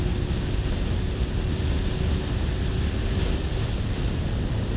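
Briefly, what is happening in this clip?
Yamaha XSR900's inline-three engine pulling under way.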